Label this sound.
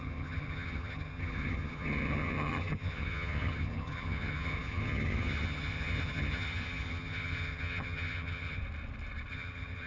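motorcycle engine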